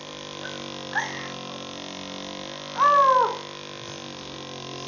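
Two short, high-pitched whimpers, each rising and then falling in pitch, the second and louder one about three seconds in, over a steady background hum.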